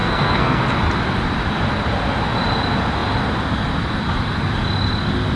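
Steady background noise of road traffic, an even roar with no distinct events, with a faint high-pitched tone running through it.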